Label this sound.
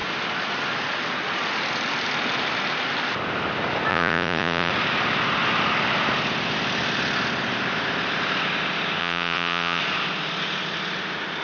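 traffic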